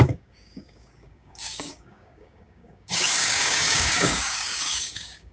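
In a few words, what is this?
cordless drill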